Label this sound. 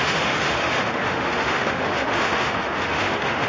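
wind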